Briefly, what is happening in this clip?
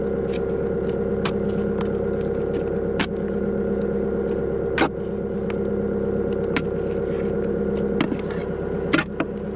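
John Deere 120 excavator's diesel engine running.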